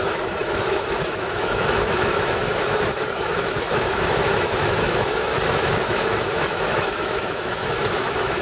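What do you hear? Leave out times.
1996 Acura NSX's stock 3.0-litre V6 engine running hard on track, heard from inside the cabin over steady road and wind noise.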